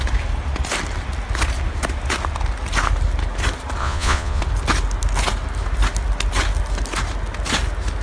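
Footsteps crunching on fresh snow at a steady walking pace, about two to three steps a second, over a steady low rumble.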